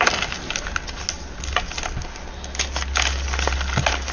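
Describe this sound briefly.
Reformed gym chalk (magnesium carbonate) crushed and crumbled by hand: a dense run of dry crunches as the blocks break apart.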